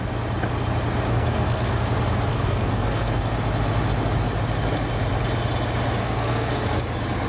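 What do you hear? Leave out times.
Transit mixer truck's diesel engine running steadily while it turns the drum to discharge concrete down the chute into a concrete pump's hopper.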